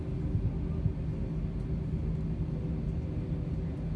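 Steady low drone of an airliner's cabin, engine and air-conditioning noise, with a few steady hum tones underneath.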